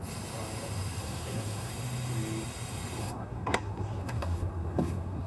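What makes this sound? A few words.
aerosol can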